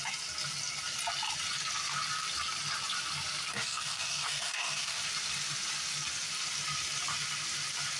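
Pieces of boiled beef finger rib sizzling as they are dropped into hot oil in a frying pan, with a steady frying hiss. Two sharp knocks about three and a half and four and a half seconds in, the second the louder.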